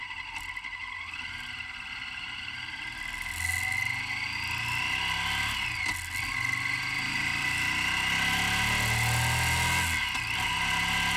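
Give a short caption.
V-twin motorcycle engine under way, heard through a mount-fixed action camera that picks up the bike's vibration, with revs rising and dropping several times as it pulls away and accelerates.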